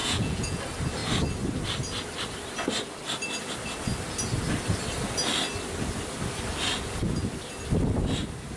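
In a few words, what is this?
bee smoker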